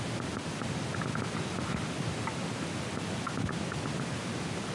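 Water sloshing and gurgling against a kayak hull, with irregular small splashes and drips from a paddle in the water.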